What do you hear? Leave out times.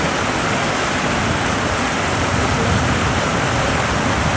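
Wind on the microphone: a steady rushing noise.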